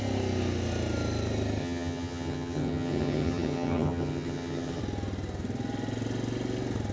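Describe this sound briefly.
ATV engine running close by as the quad rolls along.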